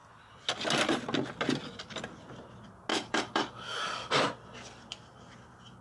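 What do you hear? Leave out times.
Handling noises around an idle belt grinder.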